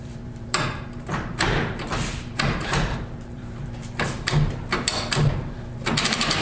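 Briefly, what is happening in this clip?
Spartan locker in a Ford 8.8 rear differential ratcheting as one rear wheel is turned by hand while the other is held. First come irregular clicks and clunks from the drivers and gears.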